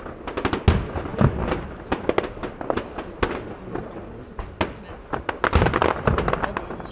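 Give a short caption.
Aerial firework shells bursting at a distance: an irregular run of sharp bangs and pops.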